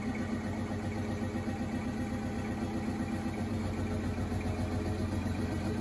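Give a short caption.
Field Marshall Series 1 tractor's single-cylinder two-stroke diesel engine running at idle just after starting, a steady rapid beat.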